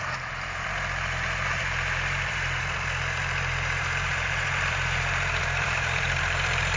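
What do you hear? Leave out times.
Diesel engine of a John Deere utility tractor running steadily under load as it pulls a rotary tiller through dry soil.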